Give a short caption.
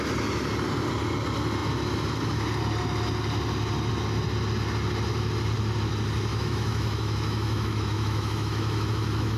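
Combine harvester running steadily as it cuts ripe wheat: a continuous engine drone with a strong deep hum.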